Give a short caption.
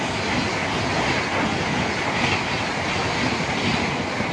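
Indian Railways 22692 Bengaluru Rajdhani express sounding its locomotive horn in long blasts as it approaches at full speed.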